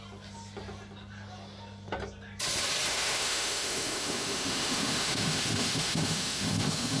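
Hot oil in a stainless steel pot, stirred with a wooden spatula, with faint scraping. About two and a half seconds in, sauce is poured into it and it bursts into a loud, steady sizzle that keeps going.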